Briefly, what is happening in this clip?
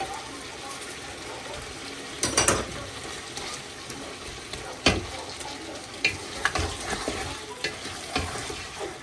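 Chicken with spices and tomatoes frying in a pot with a steady sizzle, stirred with a spoon that knocks against the pot a few times.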